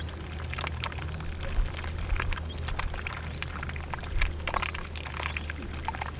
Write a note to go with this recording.
Ducks on the banks of Bedřichov Dam. Sunny warm summer afternoon.